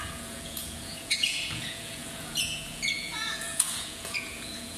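Badminton doubles rally: sharp racket strikes on the shuttlecock and sneakers squeaking on the court floor, the crispest hit just under four seconds in.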